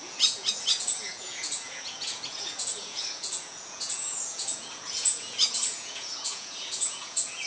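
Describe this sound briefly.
Birds chirping outdoors.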